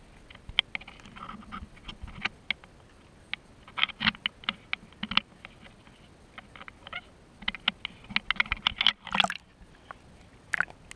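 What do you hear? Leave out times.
Sea water slapping and splashing against a waterproof action-camera housing mounted low on a kayak as it dips in and out of the water.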